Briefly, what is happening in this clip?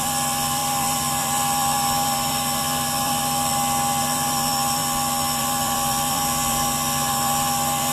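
Spindle of a CNC 3020 router running, with a 6 mm end mill cutting plywood: a steady whine of several tones over a light hiss that holds without a break.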